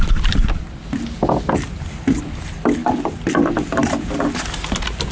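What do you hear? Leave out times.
Irregular clicks, knocks and brief squeaks from hands and a hook working against a caught porgy on wooden pier planks.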